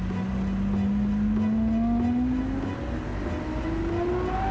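Lamborghini Aventador SVJ Roadster's naturally aspirated V12, fitted with a Gintani aftermarket exhaust, accelerating under load. The engine note rises steadily, climbing faster in the second half.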